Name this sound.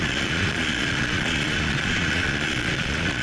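motocross bike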